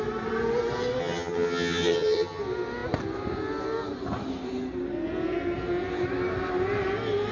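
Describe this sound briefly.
Rallycross race car engines revving hard around the circuit: the pitch climbs and drops again and again as the cars change gear and brake for corners, with one engine rising briefly over the rest several times.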